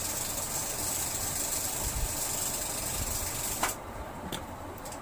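A steady mechanical hum with a high hiss, which cuts off suddenly with a click about three and a half seconds in, leaving a few faint ticks.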